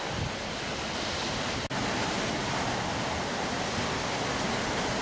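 Tropical cyclone wind and driving rain blowing hard as a loud, steady rush, with low gusts buffeting the microphone. There is a brief break in the sound about two seconds in.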